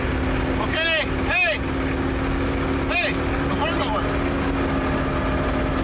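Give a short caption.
Engine noise during a tow-start of a Ford truck with water in its fuel: a loud, continuous low drone of vehicle engines under way.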